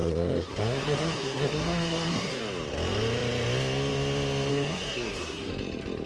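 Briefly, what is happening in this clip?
Husqvarna two-stroke chainsaw cutting up the limbs of a fallen pine tree.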